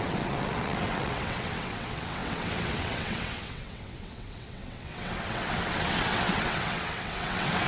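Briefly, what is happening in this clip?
Rotating wash brushes of a Tammermatic T700 automatic car wash scrubbing a car amid running water.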